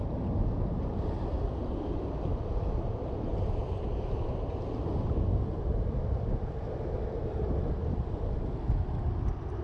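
Steady rush of churning water in a dam's tailrace, from the generators releasing water through the dam.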